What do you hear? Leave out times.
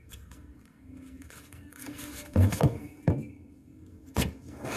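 Handling noise from taking the sensor board out of a Daikin air conditioner's indoor unit.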